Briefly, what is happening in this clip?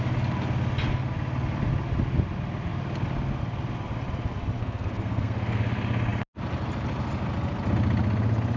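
A motor vehicle's engine running steadily, a low drone with an even pulse.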